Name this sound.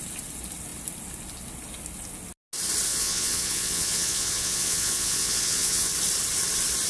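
frying food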